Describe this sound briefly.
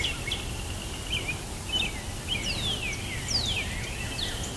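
A dense chorus of small animal calls: many quick, high falling notes repeating over a constant high trill, with no pause, over a faint steady hiss.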